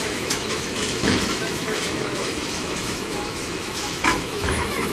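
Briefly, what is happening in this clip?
Bowling alley din: the steady low rumble of bowling balls rolling down the wooden lanes.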